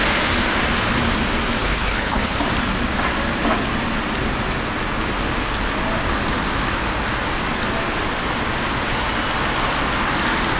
Soundscapes > Urban
VEHBy Cars and busses passing on rain-soaked asphalt, intersection in Karlskrona, Sweden
Recorded 14:16 09/05/25 The road is quite wet even though it’s not raining as much. It’s a normal town street with apartment buildings on either side. To the right is the four-way intersection but cars mostly pass from the right or left across it. The buses are especially loud. Very little other noise, sometimes pedestrians or a bicyclist. Zoom H5 recorder, track length cut otherwise unedited.
Passing, Driving, Vehicles, Soaked, People, Sweden, Busses, Karlskrona, Rain, Asphalt, Road, Wet, Field-Recording, Town, Cars, Daytime, Street